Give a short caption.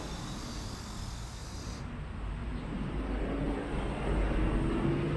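Road traffic at a busy intersection: a steady low rumble of engines and tyres.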